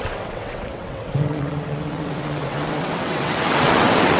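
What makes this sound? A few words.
ocean surf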